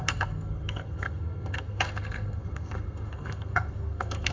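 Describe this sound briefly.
Irregular small plastic clicks and clinks of AA batteries being handled and pushed into the battery compartment in the handle of a pistol-grip RC transmitter, over a low steady hum.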